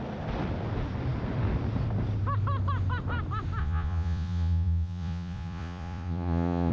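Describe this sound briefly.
Jet ski engine running at speed, with water spray and the hull slapping through the waves.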